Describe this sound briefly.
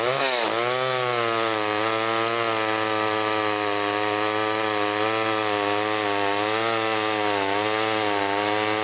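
Small vintage top-handle two-stroke chainsaw running at full throttle while cutting through a log. The engine note sags and recovers several times as the chain bites under load.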